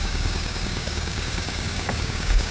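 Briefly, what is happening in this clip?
Vehicle engine running steadily at low revs.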